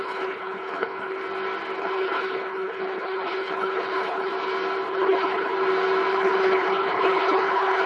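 Tractor engine running steadily while towing a tanker, a constant hum that grows gradually louder as the tractor approaches. It is heard through a TV speaker.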